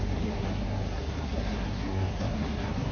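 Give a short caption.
Komatsu PC75 hydraulic excavator's diesel engine running steadily while it digs and loads soil and broken rubble.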